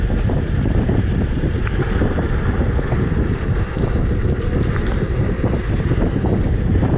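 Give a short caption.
Wind noise on the microphone while riding an Emove Cruiser electric scooter: a loud, steady rumble.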